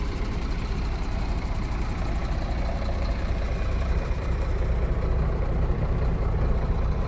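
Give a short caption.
Mercedes-Benz Atego 1828's six-cylinder diesel engine idling steadily.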